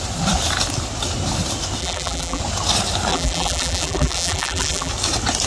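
Cattle feeding at a round hay bale: faint, scattered rustling and crunching of hay being pulled and chewed, with hoof steps on dry ground. It grows busier in the second half.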